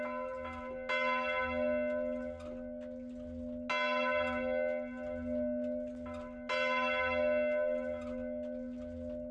Rue du Maréchal Foch, Brillon, France - Brillon (Nord) - église St-Armand
Brillon (Nord)
église St-Armand
Volée cloche aigüe
Hauts-de-France, France métropolitaine, France, 15 March, 14:00